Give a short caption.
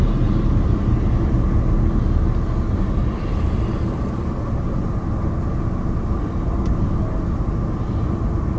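Car driving on city streets.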